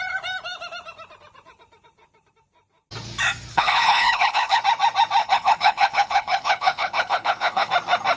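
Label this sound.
rooster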